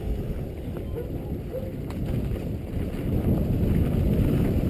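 Wind buffeting the helmet-camera microphone, mixed with tyre noise, as a downhill mountain bike rolls down a dirt track. It is a low, uneven rumble that eases early on and builds again after about three and a half seconds.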